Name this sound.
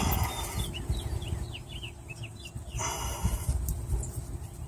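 hiss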